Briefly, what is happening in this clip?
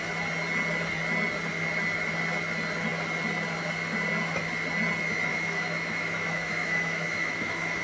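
Electric stand mixer motor running steadily with a high whine while mixing bread dough.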